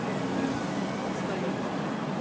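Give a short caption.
City street ambience.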